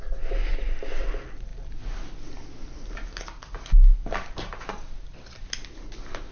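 Alcohol prep pad rubbing on the metal bottom plate of a Strymon effects pedal to lift adhesive residue, for about the first second. Then come scattered light handling ticks and a dull thump about four seconds in.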